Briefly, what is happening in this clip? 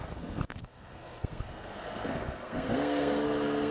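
Dirt bike engine revving up and down as it is ridden off-road, its pitch rising and falling again and again through throttle and gear changes, over steady rough noise of the ride.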